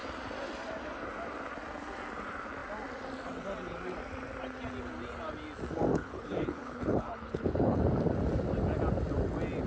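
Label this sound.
wind noise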